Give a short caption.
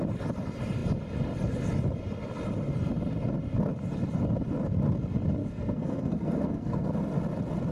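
A steam-hauled passenger train in motion, heard from a carriage window: a steady rumble of wheels on rail mixed with rushing air.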